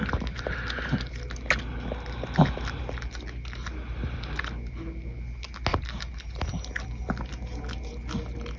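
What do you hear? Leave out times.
Mother dog licking and chewing at a newborn puppy still in its birth sac.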